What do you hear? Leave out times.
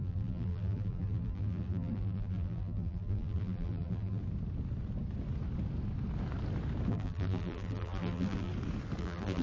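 Freefall wind rushing over a skydiver's body-mounted camera microphone: a loud, steady low rush.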